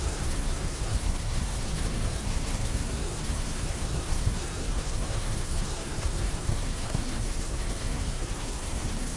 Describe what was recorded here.
Inside the forest as it starts to rain. The sound of the water drops on the tree leaves and pouring down the trunks and path. Wahlhausen, Wald, Regen, Innerhalb des Waldes als es zu regnen beginnt. Die Klänge der Wassertropfen auf den Blättern und wie sie die Baumstämme herunterlaufen. Wahlhausen, forêt, pluie, En forêt, alors qu’il commence à pleuvoir. Le son de l’eau qui goutte sur les feuilles des arbres et coule le long des troncs sur le chemin.